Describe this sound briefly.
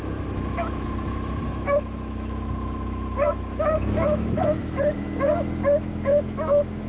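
Two beagles baying on a rabbit's scent.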